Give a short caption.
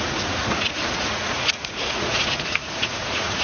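Heavy rain falling steadily in a severe thunderstorm.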